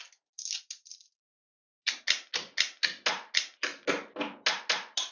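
Small magnetic balls clicking as they are pressed and snapped into place by hand: a few scattered clicks, then a quick run of sharp clicks, about four or five a second, through the second half.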